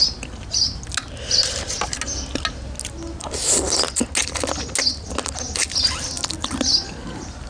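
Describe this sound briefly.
Close-up eating sounds of blue swimmer crab legs being bitten, cracked and sucked, with many sharp irregular cracks of shell and wet chewing.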